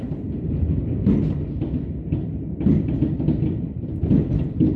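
Fireworks going off all over a city at once: a continuous low rumble of many distant explosions, with sharper, nearer bangs about a second in, near three seconds, and twice past four seconds.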